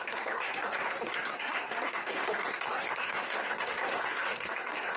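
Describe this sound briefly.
Audience applauding.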